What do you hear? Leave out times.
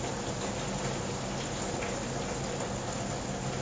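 Heavy rain falling steadily on paving, puddles and tree leaves, an even hiss.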